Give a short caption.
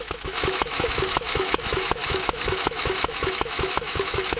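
Lister D single-cylinder stationary engine (2 hp, 1000 rpm, with an F-type direct-drive governor) running steadily.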